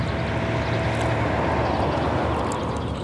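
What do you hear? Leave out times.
Low, steady rumble of a car's cabin.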